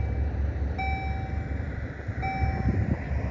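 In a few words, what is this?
level crossing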